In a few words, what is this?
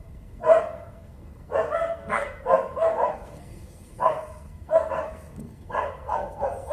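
dog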